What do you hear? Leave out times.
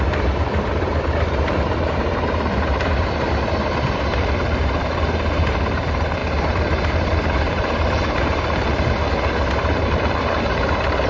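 Military helicopters flying low, a steady rotor and engine drone with a strong deep rumble.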